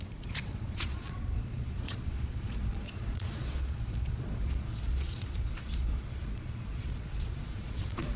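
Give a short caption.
Clear glitter slime squeezed and kneaded by hand, giving irregular sharp clicks and small squishes.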